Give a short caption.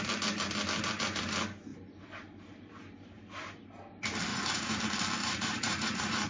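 Wire-feed (MIG) welder laying two short welds on steel.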